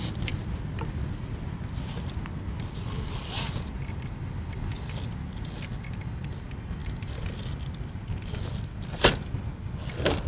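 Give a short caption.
Axial SCX10 radio-controlled rock crawler climbing over rough rock: its tyres scrape and crunch on stone and grit, with scattered clicks.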